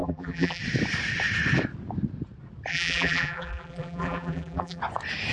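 A rider hushing a nervous horse with three long 'shh' sounds, about a second apart, to settle it, over the knock of its barefoot hooves on a tarmac lane.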